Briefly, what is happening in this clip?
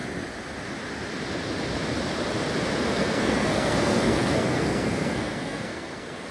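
Rough sea surf: waves breaking over a concrete breakwater and washing in on the shore.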